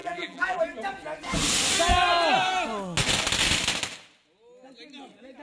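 A loud burst of firecrackers going off for about two and a half seconds, with a man shouting over the first part. The crackling turns into a rapid run of sharp bangs and cuts off suddenly about four seconds in.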